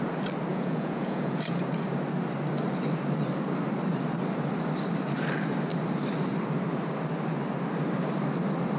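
Steady outdoor background noise with a low hum, faint short high chirps scattered through it, and one sharp click a little under two seconds in.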